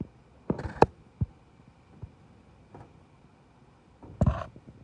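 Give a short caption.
Irregular knocks, clicks and scraping as an inspection camera is worked around the inside of a Cessna 150 horizontal stabilizer, its probe rubbing and bumping against the metal structure.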